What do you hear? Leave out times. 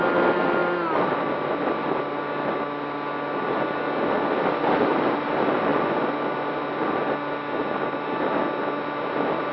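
RC model plane's motor and propeller whining steadily in flight, recorded by a camera on board, with wind noise rushing past.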